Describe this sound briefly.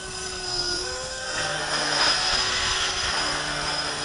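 Blade 330X electric radio-controlled helicopter flying overhead: a faint, steady whine from its motor and rotors, the pitch wavering slightly as it manoeuvres.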